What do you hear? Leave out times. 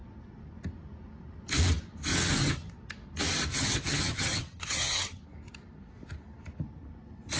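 Cordless drill boring pilot holes into wood, whirring in many short bursts as the trigger is pulled and released.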